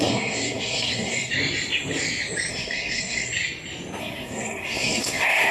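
Crickets and birds chirping steadily in the background while a man drinks from a glass of water. Near the end there is a sharp click as the glass is set on the table, then a short breathy exhale.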